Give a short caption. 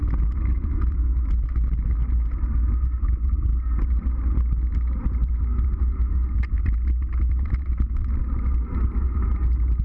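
Mountain bike ride noise: steady wind rush on the camera microphone with tyres rolling over a dirt trail, and frequent small knocks and rattles as the bike goes over bumps.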